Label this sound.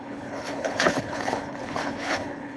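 cardboard box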